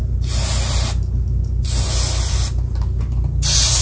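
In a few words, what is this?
spray can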